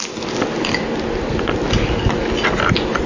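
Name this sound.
bubble wrap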